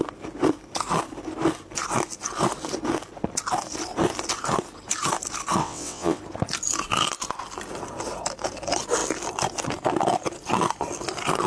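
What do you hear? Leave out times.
Hard clear ice crunched and chewed between the teeth in a quick, steady run of crisp cracks, close to a clip-on microphone.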